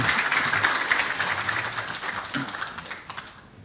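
Audience applause, a dense patter of many hands clapping that dies away over about three seconds.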